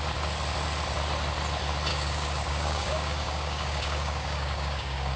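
Turbocharged Fortschritt tractor's diesel engine running steadily under load as it pulls a cultivator through stubble.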